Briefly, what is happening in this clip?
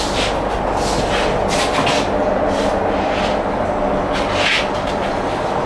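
Steady hum inside an Indian Railways Humsafar Express sleeper coach.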